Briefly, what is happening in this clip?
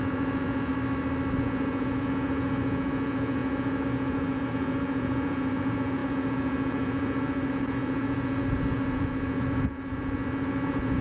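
Hitachi Seiki Hitec-Turn 20S II CNC lathe running under power: a steady machine hum with one strong tone.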